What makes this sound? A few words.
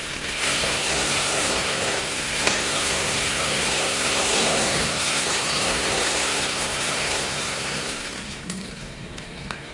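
paper rustling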